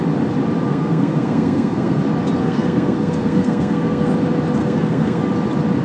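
Airbus A320 cabin noise on approach: a steady rush of engine and airflow noise over the extended flaps, with a faint constant whine at a fixed pitch.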